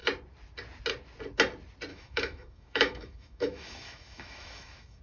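Sharp metallic clicks from a hand tool working the belt-tensioning nut and bolt on a bench lathe's rear pulley plate, about two a second and unevenly spaced, stopping after about three and a half seconds.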